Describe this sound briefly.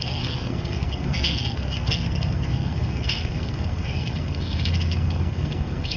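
Short, squeaky bird chirps repeating irregularly over a faint, steady low rumble.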